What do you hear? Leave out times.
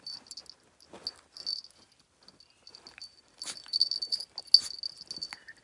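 Small collar bell and metal tag on a chihuahua's collar jingling in irregular bursts as the dog wriggles and rolls, with rustling of fur against couch fabric.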